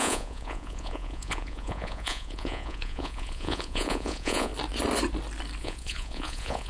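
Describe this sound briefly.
A person eating black-bean-sauce noodles.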